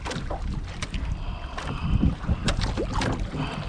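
Wind on the microphone and water noise aboard a small outrigger fishing boat at sea, with irregular knocks and clicks as a hooked fish is reeled in.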